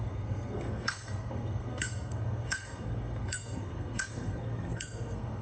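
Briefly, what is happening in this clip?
Lid of a used 2005 black-chrome Zippo lighter flicked open and snapped shut over and over.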